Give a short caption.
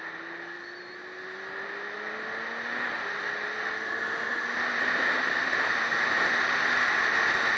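Motorcycle engine accelerating away through the gears.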